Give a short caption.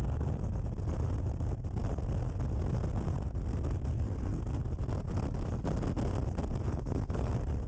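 Heavy wind noise buffeting the microphone of a motorcycle at highway speed, a steady low rumble that drowns out the engine.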